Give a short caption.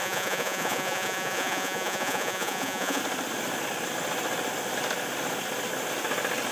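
Small metal lathe running steadily while 80-grit sandpaper is held against the spinning spoon bit in its chuck: an even, unbroken machine noise with no pauses.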